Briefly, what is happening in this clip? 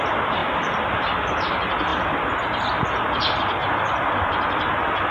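Passenger train hauled by a Korail 8200-class electric locomotive approaching along the track: a steady rumble that builds slightly as it draws nearer. Birds chirp over it throughout.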